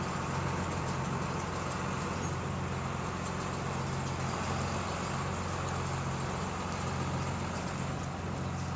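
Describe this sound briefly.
Heavy diesel farm machinery running steadily at a constant speed, a low even engine hum with machine noise over it, while a cotton picker's raised basket dumps seed cotton into a module builder.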